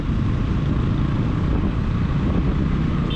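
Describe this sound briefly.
Steady rushing road and wind noise from a vehicle on the move.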